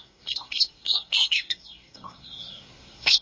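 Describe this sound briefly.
Javan myna singing a long, varied run of quick chirps, whistles and rapid note strings.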